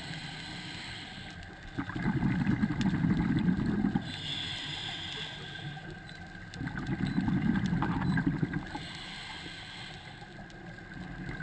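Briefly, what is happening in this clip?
Scuba diver breathing through a regulator underwater: a hiss on each inhale.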